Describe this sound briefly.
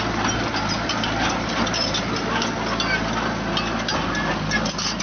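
Heavy vehicle's engine running steadily at an even speed, with scattered light clicks over it.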